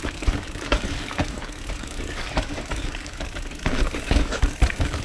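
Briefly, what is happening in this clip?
Mountain bike ridden down a dirt trail.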